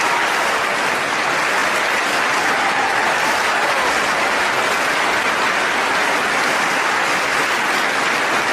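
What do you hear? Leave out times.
Sustained audience applause, a dense, even clapping that holds steady throughout.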